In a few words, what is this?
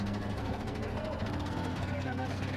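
car engine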